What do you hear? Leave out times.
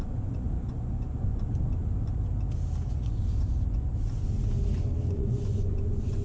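Steady low rumble of a 2019 Ram 1500's 5.7-litre HEMI V8 and its tyres, heard inside the cab while towing a travel trailer.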